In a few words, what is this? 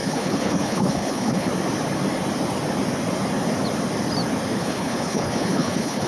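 bird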